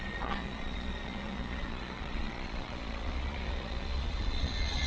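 Small quadcopter drone's motors and propellers running with a steady whine, over a low rumble.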